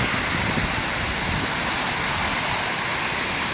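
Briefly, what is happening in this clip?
Ocean surf washing onto the shore: a steady, even rush of breaking waves.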